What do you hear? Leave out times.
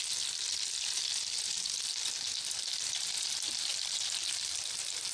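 Beaten egg drizzled into hot oil in a frying pan, sizzling and crackling steadily as it fries into a lacy net.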